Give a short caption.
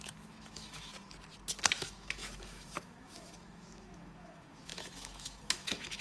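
Paper cards and plastic packaging being handled: intermittent rustling and crinkling, with scattered small clicks and taps.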